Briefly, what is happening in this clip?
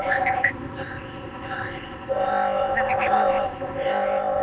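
Newly hatched duckling peeping.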